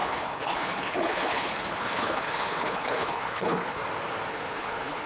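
Steady outdoor background hiss with a few short knocks or scrapes, the loudest about three and a half seconds in.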